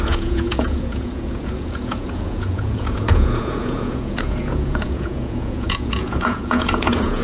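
Scattered small clicks and scrapes of a soldering iron tip against a potentiometer lead and circuit board as the pot is wiggled back and forth to free it, with a run of sharper clicks near the end.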